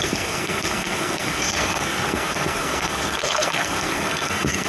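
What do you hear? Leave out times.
Small splashes and sloshing water around a landing net held at the stream surface as a brown trout is unhooked and let go.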